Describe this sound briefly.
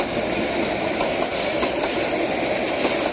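Passenger train passing close by.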